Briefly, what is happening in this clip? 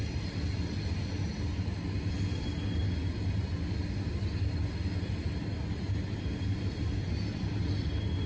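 Freight train climbing the grade with diesel locomotives: a steady low rumble.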